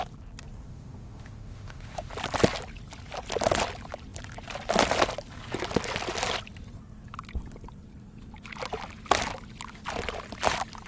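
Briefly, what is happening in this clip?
Hands sloshing in a basin of water and letting crumbled sand-cement and gritty slurry pour and trickle back into it, in repeated splashing bursts with a couple of short pauses.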